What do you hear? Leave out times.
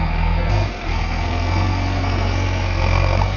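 Heavy diesel engine idling steadily, its level and tone shifting a couple of times.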